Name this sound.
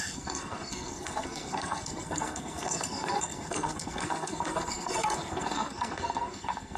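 diesel engine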